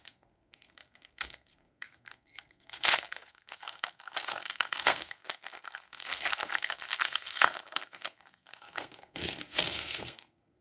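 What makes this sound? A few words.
booster pack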